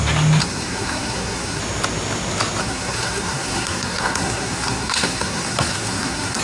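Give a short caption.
Small clicks and taps of fingers working flat ribbon cables into their connectors on a Panasonic Toughbook CF-30 motherboard.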